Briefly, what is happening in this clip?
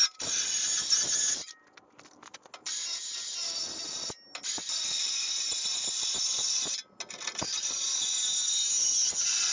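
Power tool working the steel base plate of a wrecker boom.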